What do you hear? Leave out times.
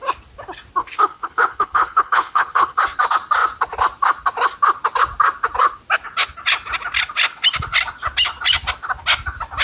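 Partridge calling.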